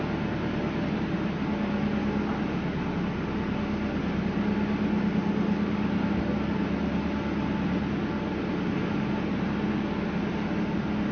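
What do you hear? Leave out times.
TMR feed mixer wagon running as it lays feed along a barn feed bunk, a steady mechanical drone with a low hum.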